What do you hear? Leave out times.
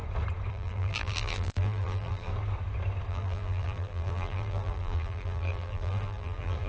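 Vehicle driving up a rough gravel and stone track, heard from inside: a steady low rumble of engine and tyres.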